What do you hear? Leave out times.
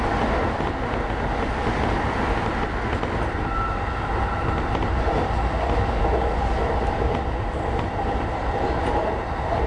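JR East E233-series electric train running at speed, heard from inside the front car: a steady rumble of wheels on rail and running gear, with faint steady tones above it.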